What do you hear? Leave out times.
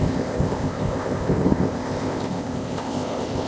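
Sea waves breaking and washing over a flat rock shelf, the surf swelling and easing in slow surges, with wind buffeting the microphone.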